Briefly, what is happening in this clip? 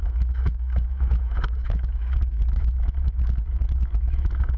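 Wind buffeting the microphone of a camera riding on a downhill mountain bike, over the rattle and clatter of the bike and its tyres on a rough dirt trail.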